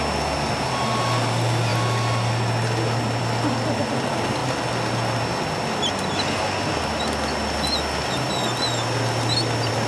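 Low engine drone from an RC scale model's sound module, jumping between two pitches every second or two, over a steady din of crowd voices.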